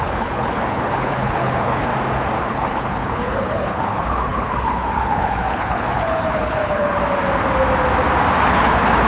대한민국 서울특별시 서초구 잠원동 반포지하차도 - Banpo Underground Roadway
Banpo Underground Roadway, Tunnel, Cars and Motorcycles passing by
반포지하차도, 자동차, 오토바이